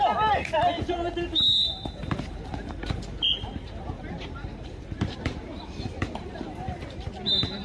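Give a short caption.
A basketball bouncing on an outdoor asphalt court during a game, with repeated sharp knocks of the ball and feet, and a few short high squeaks of sneakers.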